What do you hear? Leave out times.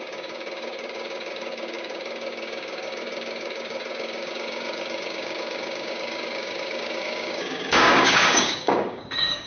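Hydraulic press running steadily as it pulls a BMW M5 connecting rod in tension, the hum slowly getting a little louder as the load builds.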